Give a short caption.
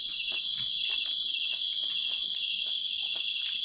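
A dense, steady chorus of night insects trilling high.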